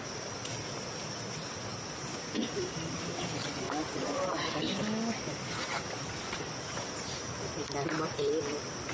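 A steady, high insect drone, with scattered short vocal calls and a few sharp clicks over it.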